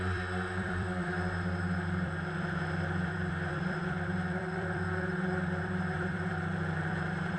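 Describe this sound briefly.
DJI Phantom quadcopter's motors and propellers in flight, a steady multi-tone hum, picked up by the GoPro in its waterproof housing on the airframe.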